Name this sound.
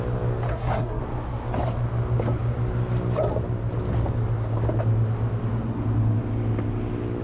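footsteps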